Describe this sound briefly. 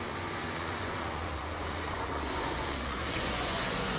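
Kubota M5-091 tractor's four-cylinder turbo diesel engine running under load while pushing snow, its pitch rising, holding and falling several times.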